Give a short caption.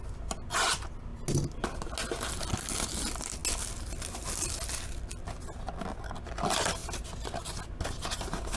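A cardboard blaster box of trading cards being torn open by hand: tearing and crinkling with scraping, and several sharp snaps.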